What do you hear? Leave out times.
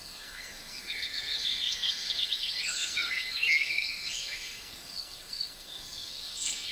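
Several songbirds singing at once: overlapping chirps, trills and whistles, over a faint steady hiss. The chorus thins briefly a couple of times.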